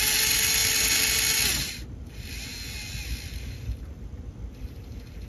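Small electric motor and worm-gear drive of an HO scale 0-4-0 steam locomotive model running with a steady high whine, no longer rubbing now that the end of the motor shaft has been filed down; it cuts off suddenly a little over one and a half seconds in.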